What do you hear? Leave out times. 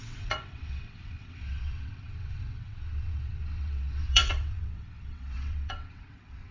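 A few short, sharp metallic clinks and knocks, four in all and spread apart, over a steady low hum.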